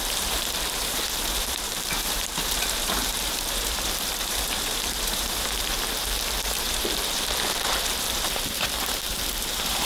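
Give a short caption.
Seafood paella sizzling and bubbling in a steel pan over a wood fire, with small crackles from the burning wood.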